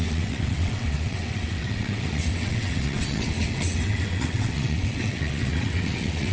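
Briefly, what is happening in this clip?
Freight train's open-top cars rolling past close by.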